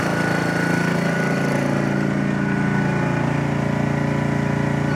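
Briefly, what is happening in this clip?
Kubota KC70 motorized wheelbarrow's engine running, its pitch shifting up and down several times as the machine works.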